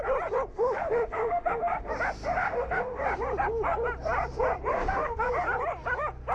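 Several dogs barking and yipping close by, in quick, high-pitched, overlapping calls, several a second.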